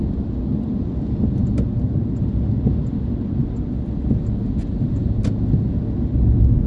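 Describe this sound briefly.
Steady low rumble of a car's engine and its tyres on a wet road, heard from inside the cabin, with a few faint ticks.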